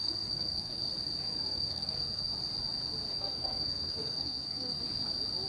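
Cicadas in the trees singing in one steady, high-pitched drone that does not let up.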